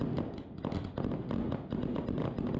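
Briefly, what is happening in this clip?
Fireworks show: dense, rapid crackling and popping of many shells bursting, near-continuous.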